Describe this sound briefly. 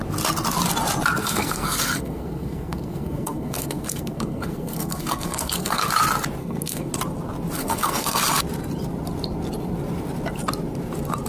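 Biting and chewing of gem-shaped crystal candy: its brittle sugar crust gives crisp crunches and crackles that come in irregular bursts, with the chewing going on between bites.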